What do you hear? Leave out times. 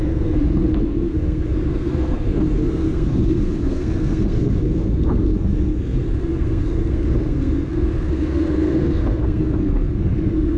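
Sport motorcycle engine running at a steady cruise, a droning note that holds one pitch, with heavy low-pitched noise underneath.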